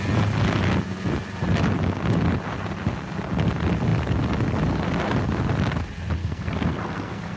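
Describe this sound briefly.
Snowmobile engine running under way along a trail, with wind buffeting the microphone.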